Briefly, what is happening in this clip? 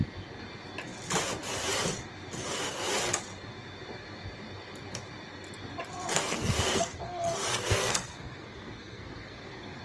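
A Brother single-bed knitting machine's carriage sliding across the metal needle bed, a rasping rush as it knits each row.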